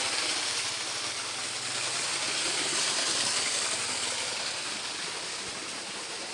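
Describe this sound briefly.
Water gushing steadily into a fish pond from an inlet at its rocky edge, a continuous rushing splash.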